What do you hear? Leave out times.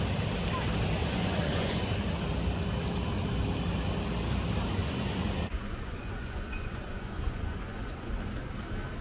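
City street traffic noise.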